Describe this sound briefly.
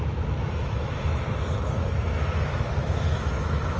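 Jet engine noise from Boeing 737 airliners on a rain-soaked runway, steady for most of the time.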